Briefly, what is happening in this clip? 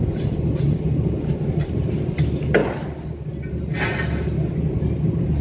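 Steel scaffold tubes and fittings clanking now and then as a scaffold is dismantled, about a dozen sharp knocks spread out over a steady low rumble.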